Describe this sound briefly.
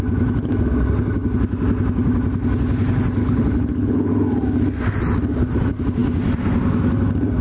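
Yamaha Virago 250 chopper's V-twin engine running steadily while riding.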